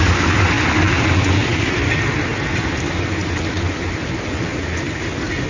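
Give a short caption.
Heavy rain falling on paved streets, a steady hiss.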